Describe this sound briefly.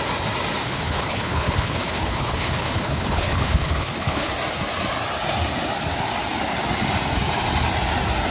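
Steady rush of a waterfall, with occasional low thuds.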